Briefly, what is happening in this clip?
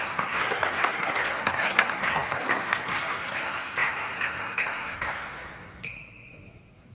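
Spectators applauding after a rally ends.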